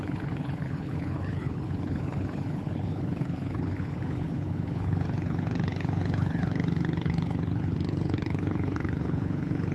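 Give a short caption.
A steady engine drone passing.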